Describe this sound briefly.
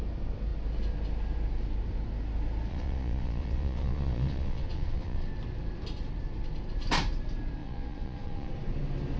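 Interior noise on the upper deck of a Volvo B9TL Wright Gemini double-decker bus on the move: a loud, steady low rumble of the diesel engine and the road.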